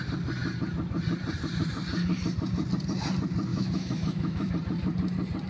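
Pressure washer's motor-driven pump running steadily with an even rhythmic pulse, its water jet hissing onto a motorcycle.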